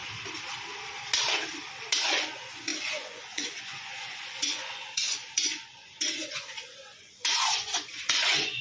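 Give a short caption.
A steel spoon stirring chicken pieces in a metal kadai, with repeated sharp scrapes and clinks against the pan.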